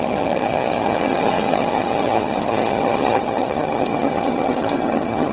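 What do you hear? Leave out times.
CTA holiday rapid-transit train running along a subway station platform: a loud, steady rumble of steel wheels on rail.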